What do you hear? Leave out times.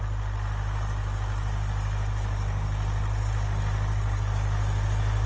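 Massey Ferguson TEA20's four-cylinder petrol engine running steadily as the tractor pushes snow with its front blade.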